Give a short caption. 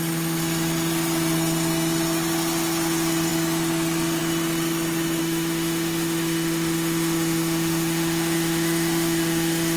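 Small petrol engine of a student-built fuel-economy car running at a steady, unchanging speed, with an even low-pitched note.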